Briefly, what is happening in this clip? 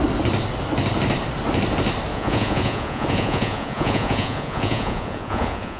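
Six-car Kintetsu 80000 series Hinotori limited express electric train running through a station at speed without stopping. Its wheels clatter in a steady rhythm over the rail joints.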